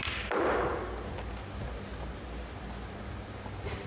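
A snooker shot: three sharp clicks of cue and balls within about half a second, the last and loudest with a short ringing tail.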